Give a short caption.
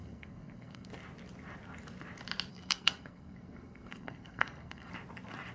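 Black domestic shorthair cat chewing raw chicken leg and thigh pieces with bone and skin on, with scattered sharp crunches of bone.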